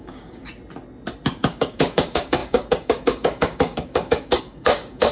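Spice bottle shaken hard, a fast, even rattle of about six or seven shakes a second starting about a second in, then two harder knocks of the bottle near the end.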